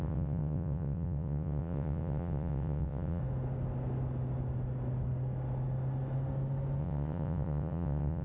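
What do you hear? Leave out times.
Suzuki GSX1250FA's inline-four engine running under way, its pitch dropping and climbing again several times with the throttle and gears, over steady wind and road noise.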